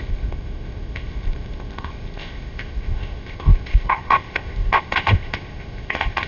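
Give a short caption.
Paintball fire.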